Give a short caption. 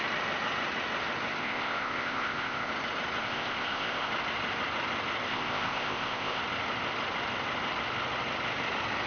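2013 GAZ Gazelle's 2.8-litre turbocharged inline-four diesel idling steadily, with a diesel clatter.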